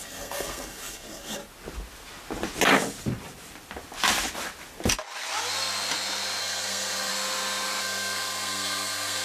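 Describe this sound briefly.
A few knocks and rattles from handling timber and tools.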